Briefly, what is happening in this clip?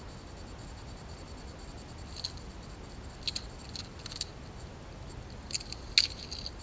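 Irregular little clusters of sharp clicks and crackles, about six groups, over a faint steady hiss.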